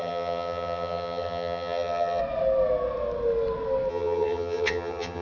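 Recording of a Federal Signal Thunderbolt civil defense siren played through a laptop speaker: a steady wail of several tones at once that begins winding down about two seconds in, falling in pitch. A sharp click sounds a little after four and a half seconds in.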